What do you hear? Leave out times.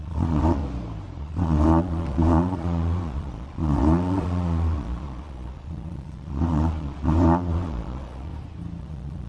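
BMW M235i Gran Coupé's turbocharged four-cylinder exhaust idling steadily.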